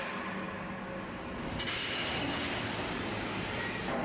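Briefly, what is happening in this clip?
Steel pipe mill machinery running: large steel pipes on roller conveyors.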